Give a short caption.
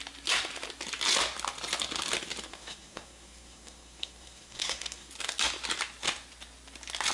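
Foil trading-card packs being torn open and crinkled by hand, in repeated short bursts of crackling tearing with quiet pauses between.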